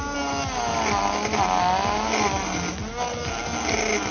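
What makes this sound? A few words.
electric motor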